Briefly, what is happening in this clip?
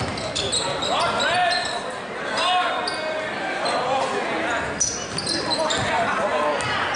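A basketball dribbling and bouncing on a hardwood gym floor during a game, with spectators' voices shouting and cheering throughout, all echoing in the hall.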